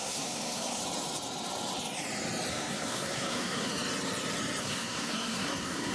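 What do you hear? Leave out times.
Oxy-fuel torch flame burning with a steady hiss, its tone wavering slowly as the flame plays over rusted steel.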